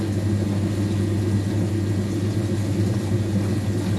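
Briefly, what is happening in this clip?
Washing machine running with a steady low motor hum that does not change.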